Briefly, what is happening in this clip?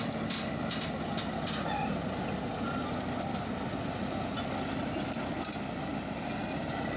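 Crawler tractor's diesel engine running steadily under load as it pulls a plow blade through the ground, with a thin high whine that drifts slowly up and down in pitch and scattered sharp clanks.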